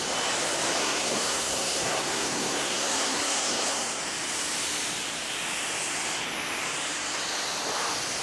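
Pressure washer spraying water onto a car during its rinse: a steady hiss of spray that cuts in suddenly just after a click.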